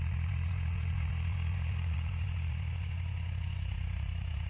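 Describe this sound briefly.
Tractor diesel engine running steadily as it pulls a rotavator tilling dry soil.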